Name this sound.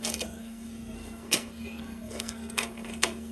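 steamer plate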